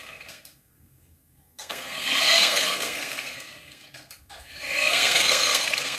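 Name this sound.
RC car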